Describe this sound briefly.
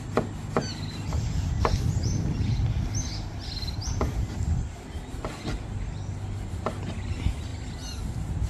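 Knife chopping a tomato on a plastic cutting board.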